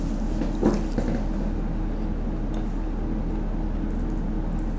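Steady low electrical hum as room tone, with soft chewing and mouth sounds from someone eating fried breaded food, and one short, louder mouth sound about a second in.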